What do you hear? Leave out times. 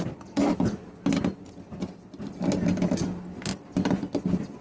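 Sharp clicks, knocks and clatter of a metal screwdriver and a plastic power-strip outlet being handled, unscrewed and set down on a wooden table, with a low steady hum underneath.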